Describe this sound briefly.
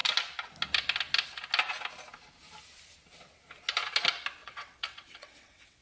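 Quick runs of small metallic clicks and rattles as a bolt is threaded by hand through the centre of a ribbed metal transmission filter into the TH400 valve body, the filter shifting against the metal underneath. The clicks come in irregular bursts.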